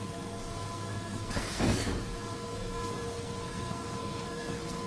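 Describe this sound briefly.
Guitar factory floor machinery droning steadily, with several constant hum tones.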